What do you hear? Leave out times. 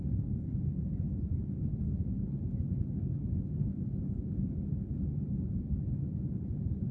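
Steady low rumble inside the cabin of an Airbus A320neo climbing after takeoff: engine and airflow noise.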